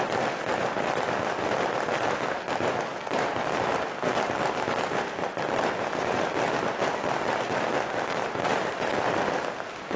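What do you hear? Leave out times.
Fireworks going off in a dense, continuous crackle of rapid bangs and firecracker reports.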